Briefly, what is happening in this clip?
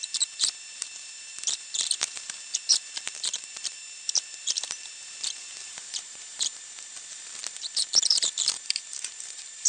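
Small clicks, taps and scrapes of hand tools and metal parts as the electrical control box on a Hardinge HC chucker lathe is worked on and its cover opened.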